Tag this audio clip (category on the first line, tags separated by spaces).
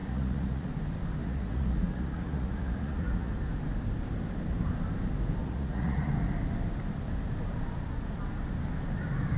Soundscapes > Nature
Dendrophone field-recording